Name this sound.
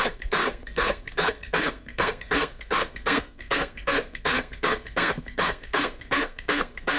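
power drill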